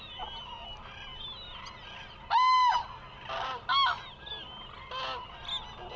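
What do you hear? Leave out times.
A flock of Eurasian cranes calling in a continuous chorus of overlapping trumpeting calls.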